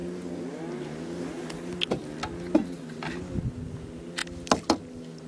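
Boat motor running steadily at trolling speed, with several sharp clicks and knocks on top; the loudest two come close together near the end.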